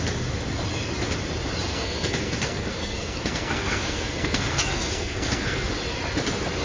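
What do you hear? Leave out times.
Freight train cars rolling past with a steady low rumble and wheels clattering over the rail joints.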